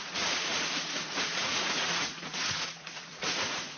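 Packing paper rustling and crinkling as it is pulled and bunched out of a cardboard parts box, with one sharper crackle about three and a half seconds in.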